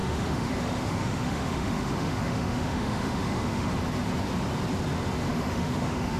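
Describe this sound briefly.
John Deere S780 combine and the tractor pulling its grain cart running together while the combine harvests corn and unloads on the go: a loud, steady machinery drone with several held tones over a deep rumble.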